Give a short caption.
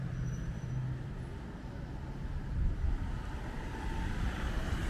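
Street traffic: a vehicle engine running close by with a low, steady hum that shifts in pitch.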